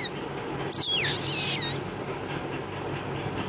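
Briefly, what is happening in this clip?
Nestling bird's high, sharp cheeps, each falling quickly in pitch, coming singly and in short clusters of several.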